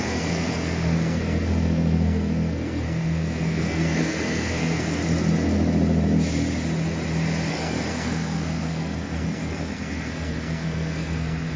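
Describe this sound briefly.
Diesel multiple-unit trains running past and into a station platform.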